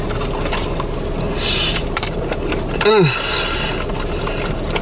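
Close mouth sounds of a man chewing a mouthful of food, with small clicks and smacks, and one short falling "mm" of enjoyment about three seconds in, over a steady car hum.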